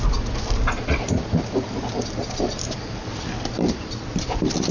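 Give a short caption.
A dog panting while it paws and nudges a rock on concrete.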